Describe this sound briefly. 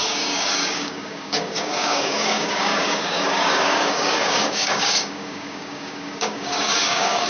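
A long kitchen knife drawn through set cheese curd in a stainless steel pan.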